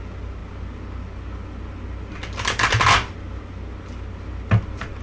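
Tarot cards being shuffled by hand: a quick, dense flurry of card flicks lasting under a second, about two and a half seconds in, then two sharp taps near the end.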